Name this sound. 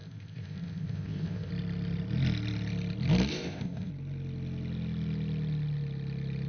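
car engine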